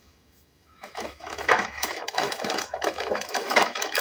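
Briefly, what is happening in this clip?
Small hard plastic parts of a toy train coach being handled and fitted together: scattered sharp clicks and knocks.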